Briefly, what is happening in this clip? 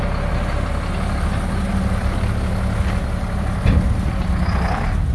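Diesel engine of a 1999 Kenworth single-axle grain truck idling steadily.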